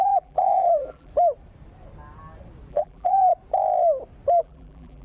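Spotted dove cooing: two four-note phrases about three seconds apart. Each phrase has a short note, a held note, a longer note that falls slightly at its end, and a short closing note.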